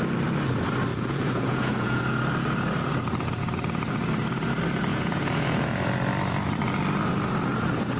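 Motorcycle engine running steadily under way on a rough, wet dirt track, picked up close from the handlebars, with wind and road noise over it.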